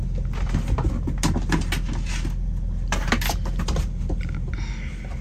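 Scattered taps, knocks and rattles of a young caracal at play: paws scrabbling on a vinyl floor and teeth and claws on a plastic pet carrier's door. The sound runs over a steady low hum.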